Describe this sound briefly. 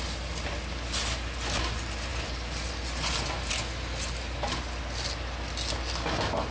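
Wooden spoon stirring and pushing a pan heaped with raw shredded cabbage: a run of short, irregular crisp rustles and scrapes of the leaves, over a steady low hum.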